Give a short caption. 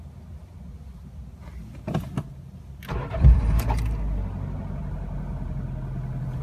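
Ford Fiesta Mk5 engine being started with the key. A couple of clicks come first.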